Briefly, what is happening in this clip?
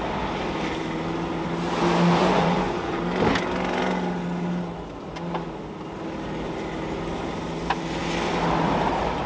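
Land Rover Discovery 1's Rover V8 engine heard from inside the cabin, driving steadily over gravel.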